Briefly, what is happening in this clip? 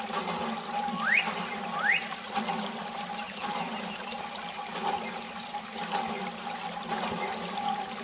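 A thin stream of water from a small tube splashing steadily onto plastic toy vehicles and wet sand, over a steady hum, with a few short high squeaks.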